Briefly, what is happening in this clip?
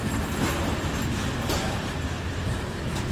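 Freight train of open-top PKP Cargo wagons rolling past at close range: a steady rumble of steel wheels on the rails, with irregular clicks and clatter from the wheels and couplings.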